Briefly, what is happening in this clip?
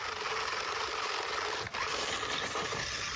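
Toy RC rock crawler's small electric motor and gearbox whining as it drives through sand, with grit scraping under the tyres.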